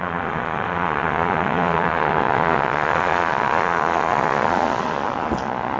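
Road traffic: a passing vehicle's noise swells to a peak about three to four seconds in, then fades. A short click comes about five and a half seconds in.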